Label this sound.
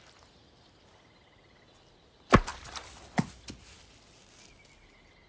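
croquet mallet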